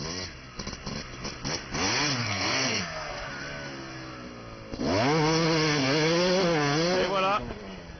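Dirt bike engine revving: it rises and falls in pitch, dies down, then is held at high, wavering revs for over two seconds before cutting off near the end.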